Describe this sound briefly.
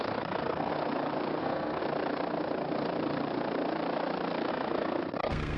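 Helicopter rotor blades beating and turbine engine running close by, a loud steady low hum with a fast rotor pulse.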